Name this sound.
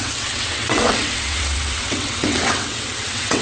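frying pan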